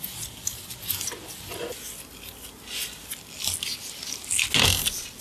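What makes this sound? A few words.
spray bottle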